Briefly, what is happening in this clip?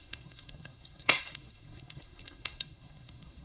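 Wood campfire crackling: a steady low rumble of burning under frequent small snaps, with two sharp, louder pops.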